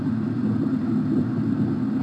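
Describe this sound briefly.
Steady low rumble with a faint hum from a Factory I/O tank simulation, as water pours from the fill valve into the tank.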